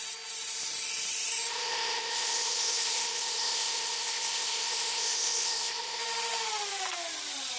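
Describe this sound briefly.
Belt grinder running with a steel damascus knife blade pressed against the abrasive belt, a grinding hiss that swells and eases over a steady motor hum.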